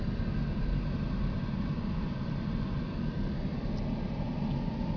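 Steady running noise of a car, engine and road noise heard from inside the cabin.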